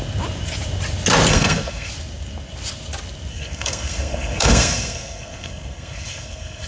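The steel doors of a 1969 Chevrolet Camaro are shut twice, making two solid thuds about three seconds apart.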